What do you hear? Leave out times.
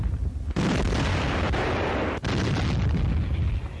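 Battle sound of artillery fire and shell explosions.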